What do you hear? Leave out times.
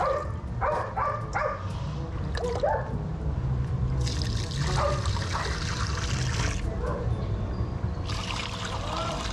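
Water poured from a stainless steel bowl through a fine-mesh hand net, splashing and trickling in two pours.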